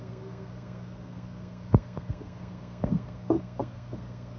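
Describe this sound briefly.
Irregular wooden knocks and bumps as men climb into a wooden rowboat, over a steady low hum.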